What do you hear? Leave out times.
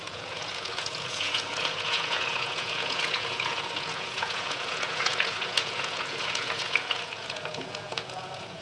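Bakwan sayur (cabbage-and-carrot fritter batter) deep-frying in hot oil in a pan.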